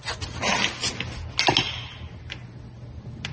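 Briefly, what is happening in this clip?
Hands handling metal parts at a cold saw's vise: light scraping and shuffling.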